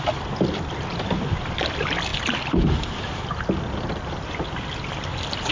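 Cedar-strip canoe being paddled on still water: scattered splashes and drips of paddle strokes, with one louder low knock about three seconds in.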